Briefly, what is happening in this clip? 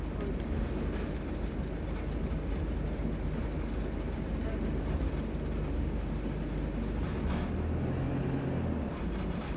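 Alexander Dennis Dart single-deck bus running, its engine and road noise heard from inside the passenger cabin as a steady low rumble.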